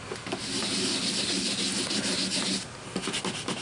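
A dry rubbing sound during hand stamping, lasting about two seconds, followed by a few light clicks near the end.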